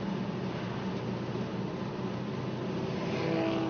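International 4600 dump truck's naturally aspirated 7.3 IDI V8 diesel running with a steady, low drone, heard from inside the cab. A brief higher tone sounds about three and a half seconds in.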